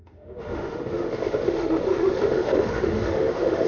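Countertop blender motor starting up about half a second in and running steadily, churning a thick oat-and-protein shake.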